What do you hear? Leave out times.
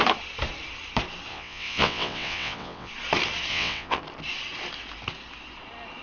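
Dirt jump bike's tyres rolling and scrubbing on tarmac, with several sharp knocks as the wheels land and pivot through a 180 and a half cab on flat ground.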